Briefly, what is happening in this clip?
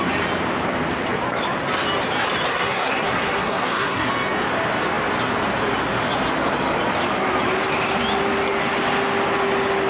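Steady outdoor town background noise of distant traffic.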